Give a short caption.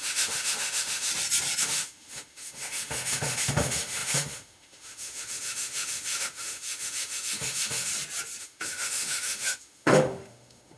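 Scraping and rubbing as an engine oil pan is cleaned of hardened, dried oil.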